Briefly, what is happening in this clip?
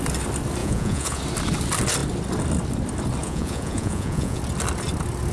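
Steady wind rush on the microphone of a camera riding along on a bicycle, with the low rumble of travel over a concrete path.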